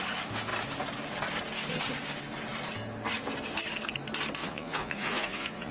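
Repeated light metallic clinks and knocks of kitchen tools, with a thin aluminium pizza peel handled on a wooden counter.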